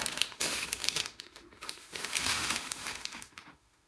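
Plastic bags crinkling and rustling as they are handled. There is a brief lull about halfway, and the sound stops just before the end.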